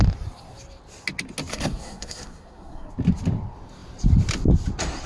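A run of light clicks and knocks of the ignition key and switchgear being handled in a car's cabin, with a few louder thumps in the last two seconds.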